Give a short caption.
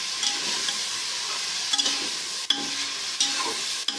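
Beef and ginger-garlic paste sizzling in hot oil in a pressure cooker pot.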